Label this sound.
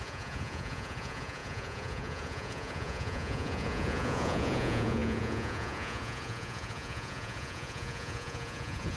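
vehicle engine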